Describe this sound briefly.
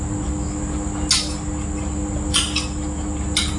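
Spoon and chopsticks clinking against metal and ceramic bowls during a meal.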